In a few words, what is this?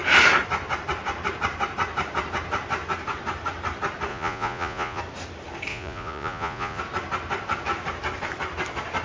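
dog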